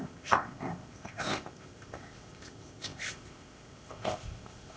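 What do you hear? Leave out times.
Two cats play-fighting on a tile floor: scattered short scratchy scuffs of paws and claws.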